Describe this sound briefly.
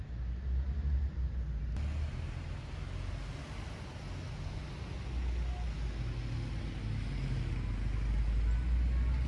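Street traffic noise: a continuous low rumble of cars and other road vehicles.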